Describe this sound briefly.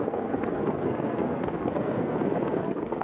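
Britânia Turbo B400 40 cm 130 W fan running at its maximum speed: a loud, steady rush of moving air.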